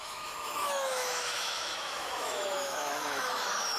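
Electric ducted-fan RC jets at full throttle making a fast low pass: a loud fan whine with a rush of air that swells within about a second, its pitch sliding down as they pass.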